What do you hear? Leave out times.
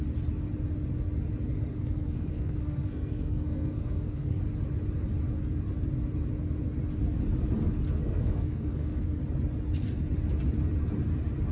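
Steady low rumble of an LNER Azuma train running at speed, heard from inside the passenger carriage, with a constant hum just above the rumble.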